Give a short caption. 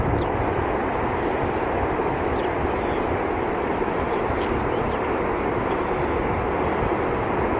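Steady road and engine rumble of a moving car, heard from inside the cabin.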